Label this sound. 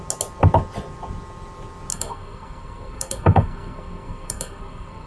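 computer mouse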